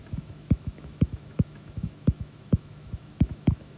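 Stylus tapping on a tablet screen while handwriting letters and bond lines: sharp, irregular taps about three a second, over a faint steady low hum.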